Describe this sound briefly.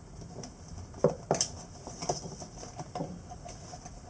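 A single-serve drip coffee bag and its foil packet being handled.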